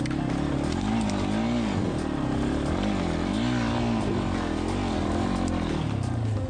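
Yamaha XT250's single-cylinder four-stroke engine running under the rider, its revs rising and falling over and over as the throttle is worked.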